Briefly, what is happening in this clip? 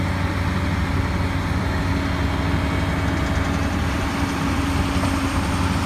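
Heavy diesel engine of a cable-laying plough rig running steadily with a deep, even hum.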